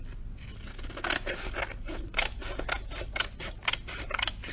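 Scissors snipping through a sheet of colour paper in a quick run of cuts, about three snips a second, starting about a second in.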